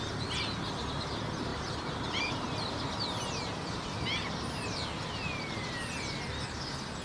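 Waterbirds on a marsh calling: many short whistled calls, several sliding down in pitch, over a steady background hiss and rumble. The sound fades out near the end.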